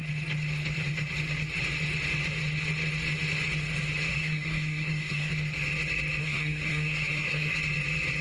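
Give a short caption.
Brisca F1 stock car's V8 engine running at a steady, even pitch, heard loud and close from a camera mounted on the car.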